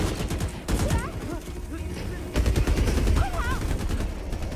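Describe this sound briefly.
Rapid automatic rifle fire from several guns, in volleys of quick shots.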